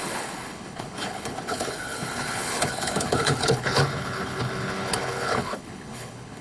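Alpine CDA-9815J car CD head unit's mechanism: clicking as the disc is drawn in, then the motorized front panel whirring shut, the motor hum cutting off about five seconds in. The unit has been failing to read discs.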